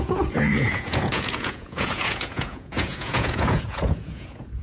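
Close-up handling noise: a run of clicks, taps and rustles as a cardboard box and a tablet are moved about, with a short voice sound under a second in.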